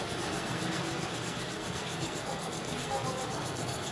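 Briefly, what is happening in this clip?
Toothbrush bristles scrubbing the contacts of a phone's touch-panel flex cable, a steady rapid brushing rasp. It is cleaning rust off the touch strip's connector.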